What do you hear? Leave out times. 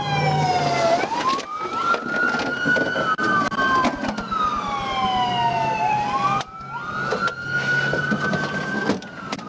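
Police car siren.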